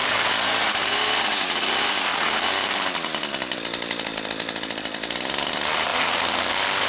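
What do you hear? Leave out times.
String trimmer with a metal disc cutting head running at speed and cutting through lawn grass.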